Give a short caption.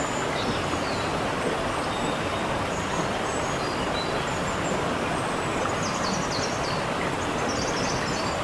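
Outdoor nature ambience.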